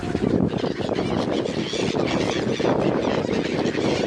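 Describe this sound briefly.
A large flock of gulls calling constantly as they are fed, many overlapping cries, over a steady rush of wind and choppy lake water.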